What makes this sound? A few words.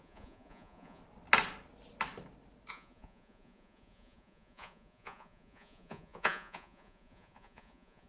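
laptop parts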